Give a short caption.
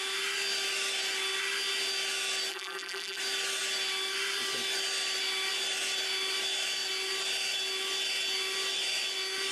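Dirt Devil AccuCharge cordless hand vacuum running steadily with its crevice tool worked back and forth over carpet to lift rabbit hair, the motor holding one even note while the suction hiss swells and eases with each stroke.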